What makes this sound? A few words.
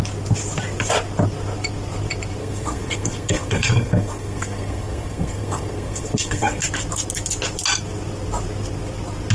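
spoon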